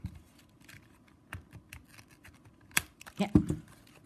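Scissors cutting plastic strapping band: a few sharp snips and clicks, the loudest about three seconds in.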